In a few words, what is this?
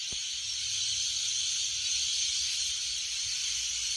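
bird flock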